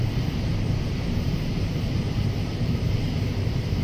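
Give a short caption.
Evening chorus of cicadas, a continuous high-pitched drone that holds steady throughout, over a louder steady low rumble.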